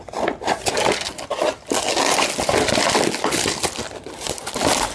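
Plastic shrink-wrap film being torn off a Peyang instant yakisoba container and crumpled by hand: irregular crinkling and crackling, loudest a little over two seconds in and again near the end.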